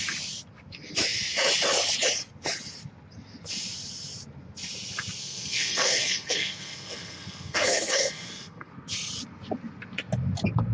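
Preval aerosol spray gun hissing in about seven bursts of varying length, some brief and one lasting about two seconds, as leather dye is sprayed in light coats onto a leather seat.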